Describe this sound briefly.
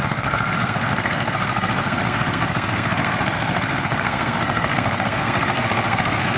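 Ursus C-330M and Vladimirets T-25 tractors' two-cylinder diesel engines running steadily under load while pulling ploughs.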